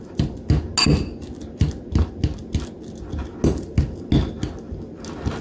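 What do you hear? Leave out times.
Metal fork mashing a banana in a ceramic bowl: irregular clinks and taps of the tines against the bowl.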